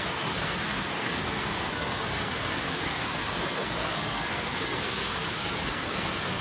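Waterfall: water falling and pouring over rocks in a loud, even rush that never lets up.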